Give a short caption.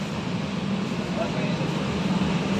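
Roadside traffic: a motor vehicle engine hum that slowly grows louder, with faint voices in the background.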